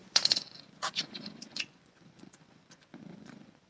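Domestic cat purring softly, with a few faint clicks in the first two seconds.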